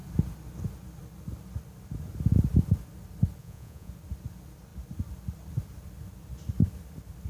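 Wind buffeting the microphone: irregular low thumps and rumble, with a burst of them about two seconds in and single sharper thuds near the end.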